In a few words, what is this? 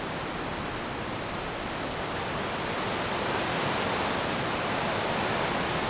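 wind in trees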